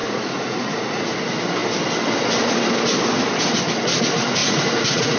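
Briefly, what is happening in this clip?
Amtrak Keystone passenger train's coaches rolling past along the platform: a steady rumble that grows louder.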